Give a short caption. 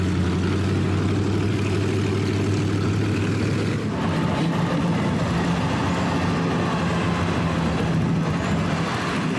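Engines of off-road mud vehicles running steadily under load.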